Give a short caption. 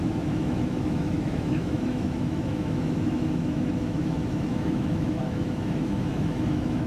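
Steady cabin noise of a Boeing 767-200ER climbing after takeoff, heard from a window seat over the wing: jet engines at climb power and rushing air, an even roar with a steady low hum.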